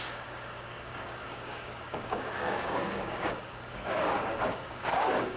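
Yellow plastic body-filler spreader scraping across a paper mixing pad smeared with body filler, in a few short strokes, the loudest a little before the end. Near the start, a gloved hand brushes over the primed hood.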